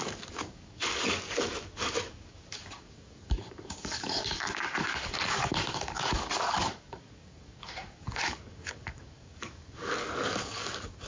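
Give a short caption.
Sticky slime being peeled out of a plastic mold tray and set down on a glass dish of foam beads.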